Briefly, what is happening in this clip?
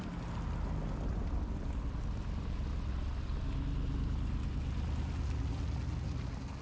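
Loud low rumble of city traffic.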